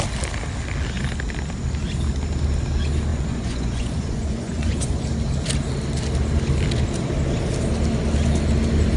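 A cat purring steadily while a hand strokes it, with light rustling of fur and dry grass.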